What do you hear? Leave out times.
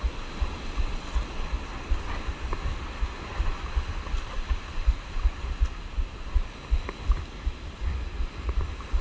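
Wind buffeting the microphone in uneven low thumps, over a steady hiss of breaking surf.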